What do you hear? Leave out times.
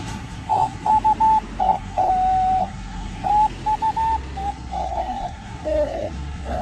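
Hand whistle: a tune blown into cupped hands, a string of pure, hooting notes that step up and down, mostly short with a few held longer.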